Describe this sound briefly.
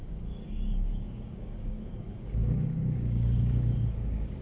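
Low engine and road rumble heard inside a Mazda3's cabin creeping through stop-and-go traffic.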